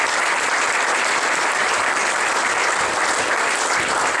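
A room full of people applauding steadily, a dense, even clapping that welcomes the lecturer to the lectern.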